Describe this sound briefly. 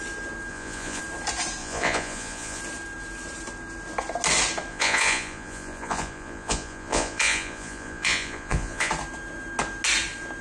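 Irregular clicks and knocks of a plastic rolling pin and a knife handled on a plastic cutting board as a ball of dough is flattened and rolled out thin, over a faint steady high tone.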